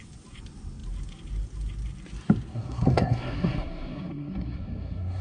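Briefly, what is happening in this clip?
Hand work on a car's front disc brake: metal parts and tools clinking and knocking, with stretches of scraping and rasping as the rusty wheel hub is brushed.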